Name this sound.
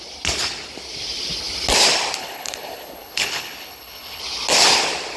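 fireworks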